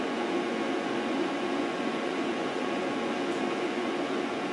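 Steady hum of the CNC lathe and its electrical cabinet at idle, with a few held tones over an even machine noise; the spindle has come to a stop.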